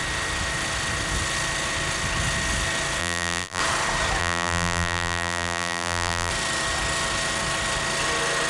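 A steady motor drone with a low rumble underneath, dropping out for an instant about three and a half seconds in.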